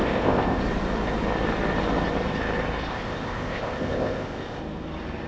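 A steady rushing noise with a low hum underneath, fading out over the last few seconds.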